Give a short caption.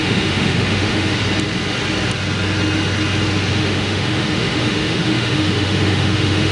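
Fall-Line wet-sanding ski tuning machine running steadily: a motor hum under an even hiss from its spinning sanding belts and wheel.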